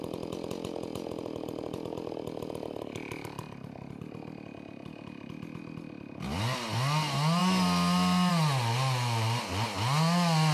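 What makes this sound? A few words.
chainsaw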